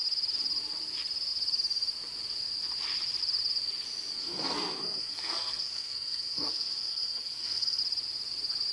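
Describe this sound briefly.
Steady high-pitched chorus of night insects, with bouts of splashing and trickling water as elephants draw water with their trunks at the waterhole.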